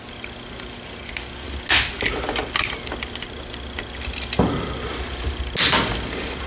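Plastic ball links clicking and snapping onto the ball ends of an Align T-REX 550X helicopter's rotor head, with light handling clicks. A few sharp clicks, the loudest about two seconds in and near the end.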